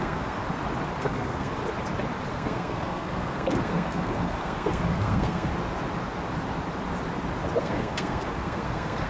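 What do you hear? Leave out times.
Steady low outdoor background rumble with no speech, broken by a few soft knocks and scuffs.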